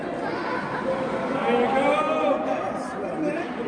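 Indistinct chatter of several people talking at once, echoing in a large indoor ice rink.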